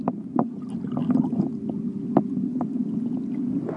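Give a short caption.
Swimming-pool water heard from underwater as a husky swims: muffled gurgling and bubbling with scattered clicks and knocks over a low steady hum.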